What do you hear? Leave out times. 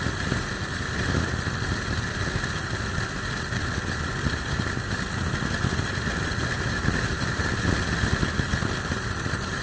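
Motorcycle riding at a steady pace, its engine running steadily under gusting wind noise from a strong crosswind buffeting the microphone.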